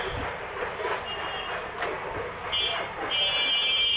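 A high, steady buzzing tone comes in faintly about a second in, then more strongly for the last second or so. A few faint clicks come from handling small parts.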